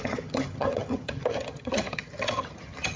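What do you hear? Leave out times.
Plastic wiring-harness connectors and cables being handled and fitted around a refrigerator control board in its plastic housing: irregular light clicks, taps and rattles of plastic.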